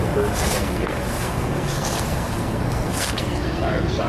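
Lull in a baseball game broadcast: faint background crowd and voices over a steady low rumble, with a couple of short clicks.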